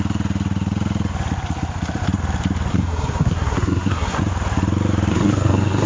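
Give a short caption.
Dirt bike engine running under load on a rocky river-bed trail, its revs rising and falling several times as the rider works the throttle.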